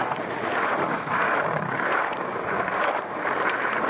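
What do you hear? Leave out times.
Skateboard wheels rolling steadily over smooth stone paving, a rough continuous rumble with a few light clicks.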